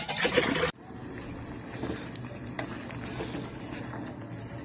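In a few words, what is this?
water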